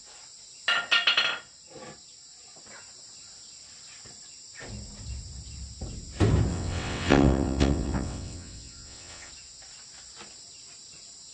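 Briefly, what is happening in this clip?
Wooden boards knocked and thudded against a timber wall frame as they are handled and fitted into place, a dozen or so sharp knocks with scraping between them. A steady high insect drone runs underneath.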